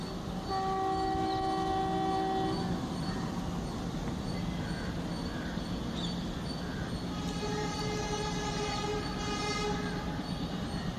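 Indian Railways diesel locomotive horn from a train that is not yet in sight: a chord blast of about two seconds near the start, fainter horn tones later, and a short loud blast just before the end, over a steady low rumble.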